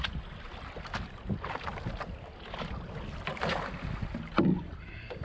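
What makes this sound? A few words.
water splashing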